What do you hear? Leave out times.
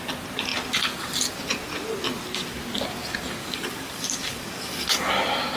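Close-up eating sounds: crunchy bites and chewing of fried cassava and raw green bird's-eye chili, with many wet mouth clicks.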